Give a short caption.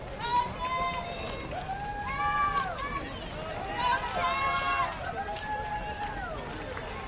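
Spectators calling out and cheering to passing runners, many separate drawn-out shouts at different pitches, with the patter of many runners' footsteps on the road.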